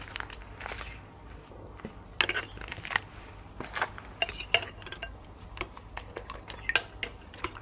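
Metal spoons clinking and tapping against a ceramic bowl as MSG is added to beaten eggs, a series of light, irregular clinks.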